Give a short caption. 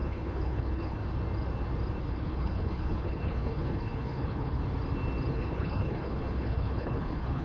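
Crickets chirping in a steady, regular rhythm.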